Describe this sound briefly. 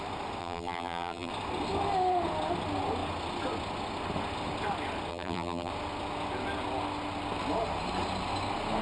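Automated side-loader garbage truck's engine running steadily at the kerb.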